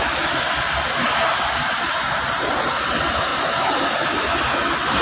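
Steady hissing noise that holds at an even level.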